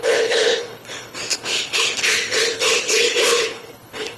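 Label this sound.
knocking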